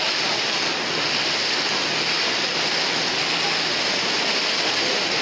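Steady rush of wind and water heard from the deck of a moving boat.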